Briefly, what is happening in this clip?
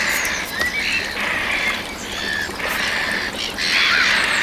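Black-headed gull colony calling.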